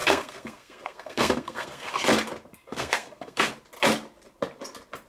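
Pikachu figure's cardboard-and-clear-plastic box being handled: a string of separate scrapes, rustles and knocks as its top flap is worked open and the box is lifted and moved on the table.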